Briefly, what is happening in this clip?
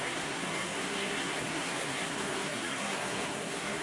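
Torrential downpour: heavy rain pouring down steadily as a loud, even hiss. Under it an electric commuter train pulls out of the platform.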